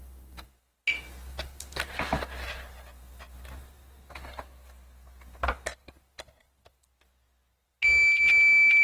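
A multimeter's continuity beeper: one steady high beep, blipping briefly about half a second in, then sounding for nearly three seconds near the end as the probe finds a low-resistance path, the short being traced on a laptop motherboard. Before the long beep there are scraping clicks of the probe tip against the board.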